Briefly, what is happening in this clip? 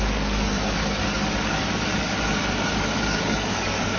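Suzuki Bandit 1250S's fuel-injected 1255 cc inline-four idling steadily, cold, just after its first start following about six months of winter storage.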